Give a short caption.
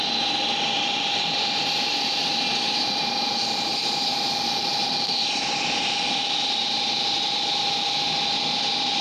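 N700A Shinkansen train pulling in and slowing to a stop, its traction motors giving a whine that falls in pitch as it brakes, over a steady rush of wheel and air noise.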